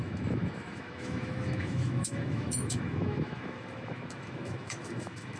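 Light metallic clicks and clinks of tools and engine parts being handled, a few sharp ones standing out, over a low steady rumble.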